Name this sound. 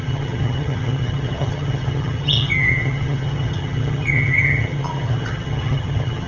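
parrot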